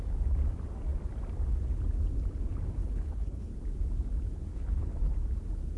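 Strong wind blowing in uneven gusts with a deep low rumble.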